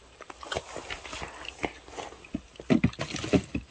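Close-miked chewing: a run of small wet clicks and crunches, getting louder and busier near the end.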